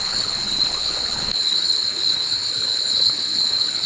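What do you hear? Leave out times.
Steady insect chorus.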